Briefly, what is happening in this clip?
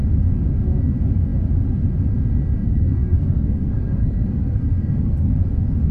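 Steady low rumble of cabin noise inside an Airbus A380-800 in flight, from its four Rolls-Royce Trent 900 turbofans and the air rushing past the fuselage, with a faint steady high tone over it.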